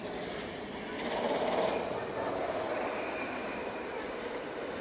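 Jersey Devil Coaster train running along its steel single-rail track, a steady rumble that swells about one and a half seconds in.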